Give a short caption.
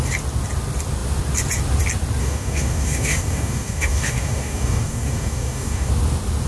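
Gull pecking at a mussel shell on the dock: scattered light taps and scrapes of bill against shell.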